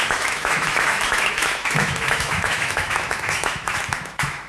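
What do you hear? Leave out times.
Audience applauding.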